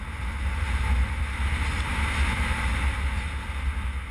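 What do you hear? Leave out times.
Wind rushing hard over a helmet camera's microphone on a Suzuki V-Strom 650 motorcycle travelling at speed on a gravel road, with the bike's engine and tyres rumbling underneath.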